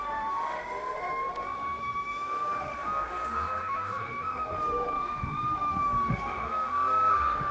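Several fire-truck sirens wailing together, their tones overlapping in slow rises and falls.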